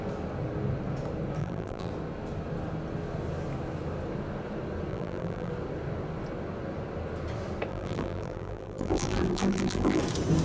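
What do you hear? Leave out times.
Vintage 1967 Otis traction elevator on a trip.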